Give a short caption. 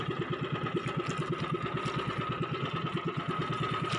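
Engine of a motorized outrigger banca running steadily at sea with a fast, even putter. A steady high whine sits over it.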